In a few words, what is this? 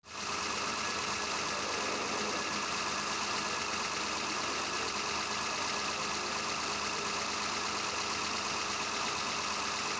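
car engine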